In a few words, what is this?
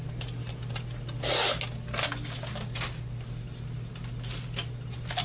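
paper trimmer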